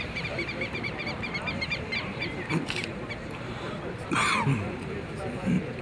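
A bird calling in a fast run of short chirps, about six a second, over a low murmur of voices. About four seconds in comes a single loud, sharp cry that falls in pitch.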